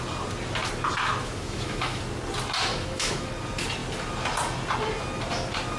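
Irregular sharp clicks and knocks, about eight of them and the loudest about two and a half seconds in, from small hard objects being handled, over a faint steady low hum.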